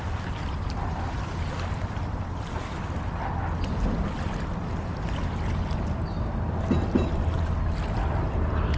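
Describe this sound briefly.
Steady outdoor riverbank ambience: wind buffeting the microphone over a continuous low rumble.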